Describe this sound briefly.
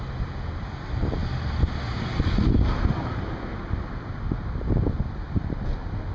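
Wind buffeting the camera microphone, a loud, uneven rumble over street noise.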